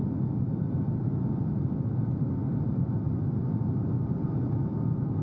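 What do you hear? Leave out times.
Boeing 757-200 engines at climb power, heard inside the cabin over the wing just after takeoff: a steady low rumble of engine and airflow noise with a faint, constant whine on top.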